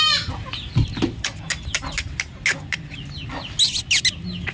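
A goat kid bleats once, loud and wavering, right at the start; then a run of short sharp clicks and taps follows, with chickens clucking faintly in the background.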